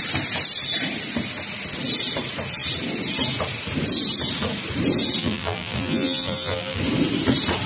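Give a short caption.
A 3.5 m CNC knife pleating machine running as it pleats filter paper. There is a pulsing mechanical rumble throughout.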